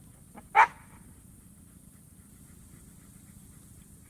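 A dog barks once, a single short, loud bark about a second in.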